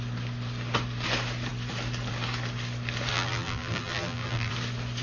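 Brown kraft-paper shipping bag rustling and crinkling in several short bursts as it is handled and pulled open, over a steady low hum.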